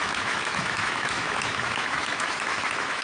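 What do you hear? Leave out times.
Audience applauding: many hands clapping in a steady, dense ovation.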